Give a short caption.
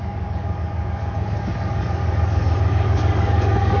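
Six GE diesel-electric locomotives (BNSF ES44C4s, Dash 9-44CWs and an ET44C4) running light with no cars, passing close by: engines rumbling, with a steady whine over the rumble and the sound of wheels on rail.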